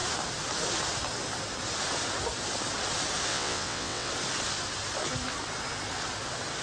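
Steady hiss of an old recording, with no distinct sound event over it.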